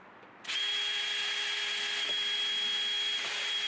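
DeWalt cordless drill with a quarter-inch bit boring through PVC pipe. It starts about a second in, runs as a steady whine at even speed for about three seconds, then stops abruptly.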